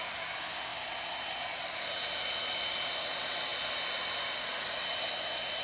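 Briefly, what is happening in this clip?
Handheld craft heat gun running, a steady rush of blown air with a thin high whine, drying wet paint and glue on a collaged brown paper bag.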